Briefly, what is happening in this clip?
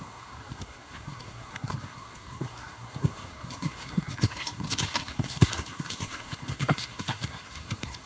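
Hoofbeats of a ridden horse trotting on a sand arena, soft low thuds that grow louder as the horse comes closer.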